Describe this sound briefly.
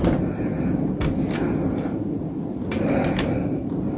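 A few sharp taps and knocks over a steady faint room hum.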